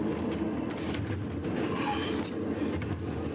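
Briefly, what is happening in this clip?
Passenger train running along the track, heard from inside the carriage: a steady low rumble with scattered clicks and knocks from the wheels and rails.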